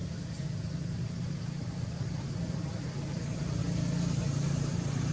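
Steady low background rumble with a faint hiss above it, growing a little louder about three and a half seconds in.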